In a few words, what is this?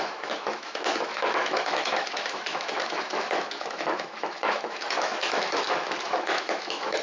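spatula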